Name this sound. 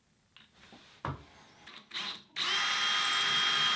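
drill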